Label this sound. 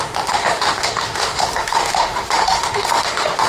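horse hooves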